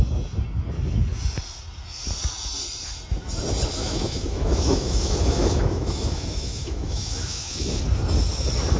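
1925 Vulcan narrow-gauge steam locomotive rolling slowly along the track, its steam hissing in a regular beat over a low rumble.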